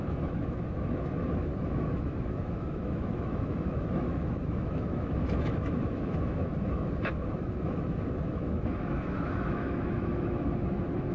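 Steady engine, tyre and wind noise inside the cab of an IVECO truck cruising at motorway speed, with one brief click about two thirds of the way through.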